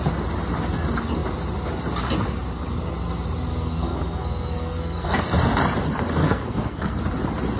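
Caterpillar excavator's diesel engine running steadily under load while its bucket rips into a wooden house front, with wood cracking and splintering. A louder run of crashing comes about four and a half seconds in as boards break and fall.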